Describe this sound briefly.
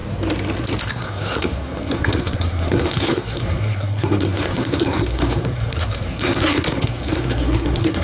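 Slate pencils clicking and clattering against one another in irregular taps as a hand rummages through a cardboard box full of them.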